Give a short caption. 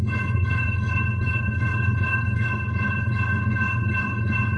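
Grade-crossing warning bell ringing steadily with rapid repeated strikes over a steady low rumble.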